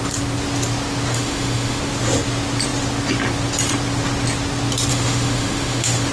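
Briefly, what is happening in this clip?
Small metallic clicks and light taps of steel tweezers handling tiny screws and parts on a Kodak Retina IIIS shutter's mechanism plate, scattered and irregular.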